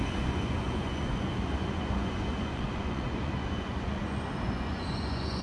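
Trenitalia ETR421 'Rock' double-deck electric train approaching slowly from a distance: a steady low rumble with faint thin high-pitched squeals. There is a sudden break about five and a half seconds in, after which a louder low hum follows.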